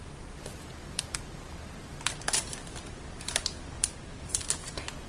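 Clear plastic wrapping on a pack of notebooks being handled and turned over: a scattered series of short, sharp crinkles and clicks.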